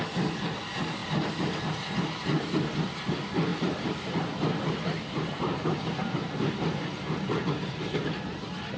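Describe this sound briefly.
Steam locomotive hauling coaches over a level crossing: a steady hiss of steam.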